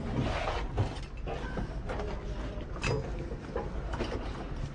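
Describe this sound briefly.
Scattered knocks and scrapes as a Daikin split AC outdoor unit is lifted by hand and manoeuvred onto its wall-mounted stand.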